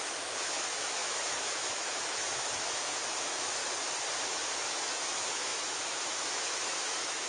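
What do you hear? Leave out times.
Rensselaerville Falls: creek water pouring over rock ledges in a loud, steady rush.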